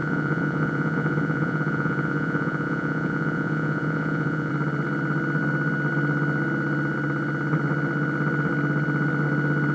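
Radio-controlled model pirate ship's drive motor running steadily at a constant speed: a continuous whine with a strong high tone over lower hum and hiss.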